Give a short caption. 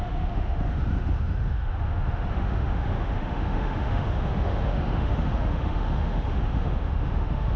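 3,000-watt electric bike's motor whining steadily while riding.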